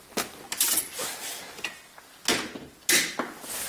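Workshop handling sounds: a series of separate knocks and clatters of wood and tools being picked up and set down, the loudest knock about three seconds in.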